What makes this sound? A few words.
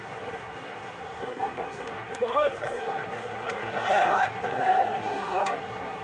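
shouting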